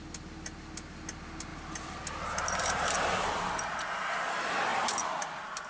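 Cummins 5.9-litre straight-six diesel in a 2005 Dodge Ram 2500 idling, then switched off with the ignition key. Keys jangle and the engine stops about two and a half seconds in. A rushing noise swells and fades over the next couple of seconds, with light clicking throughout.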